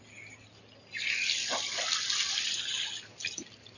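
Water from a garden hose splashing into a small inflatable paddling pool, faint at first, then a louder rush of splashing for about two seconds in the middle before it drops back.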